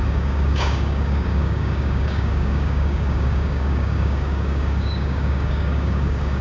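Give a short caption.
A steady low hum of a fan or motor running without change, with a few faint clicks from small tools and parts being handled on the bench.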